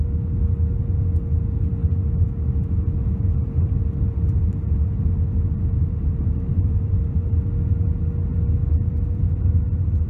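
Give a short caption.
Steady cabin noise of an Airbus A320-family airliner on approach with flaps extended: a low rumble of engines and airflow, with a constant hum over it.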